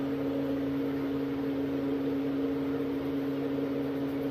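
Steady machine hum holding a constant pitch over a faint hiss, without change or distinct knocks.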